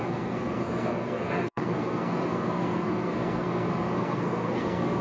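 Steady background din of a crowded livestock sale barn: voices chattering over a continuous hum. It cuts out for an instant about two seconds in.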